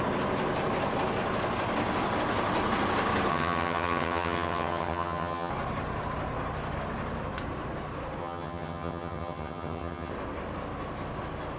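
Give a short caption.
Heavy truck engine idling nearby.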